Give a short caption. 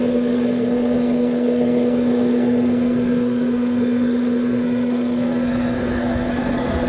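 National Optronics 7E patternless lens edger running: a steady motor hum over a whirring machine noise.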